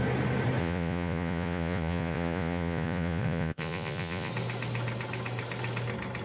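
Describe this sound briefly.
Electric shop machine motor humming steadily, with scattered light clicks and taps.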